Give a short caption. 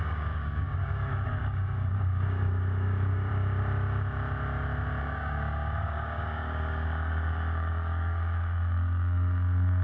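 Onboard sound of a Formula Vee's air-cooled Volkswagen flat-four engine running hard on track, its note climbing slowly as revs build.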